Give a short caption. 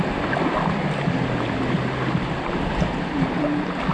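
Steady wind on the microphone over waves washing at the shore, with a low, uneven hum underneath.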